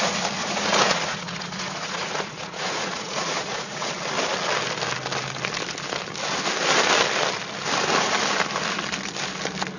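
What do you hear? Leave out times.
Helium balloon held to the mouth, crinkling and rustling as helium is sucked out of it, with three louder bursts of rustling and rushing air.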